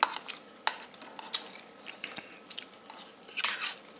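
Metal spoon clinking and scraping against a stainless steel bowl while scooping rice: a handful of sharp clinks, then a longer scrape near the end.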